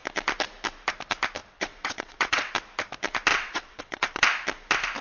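Hand clapping: a quick, uneven run of sharp claps, several a second.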